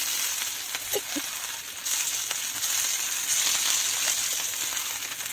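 Small batter-coated fish shallow-frying in hot oil, a steady high sizzle with faint crackles; the sizzle gets louder about one and a half seconds in as more fish go into the pan.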